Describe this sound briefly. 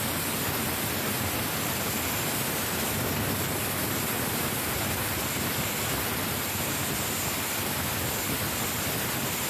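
Handheld gas blowtorch burning with a steady rushing hiss.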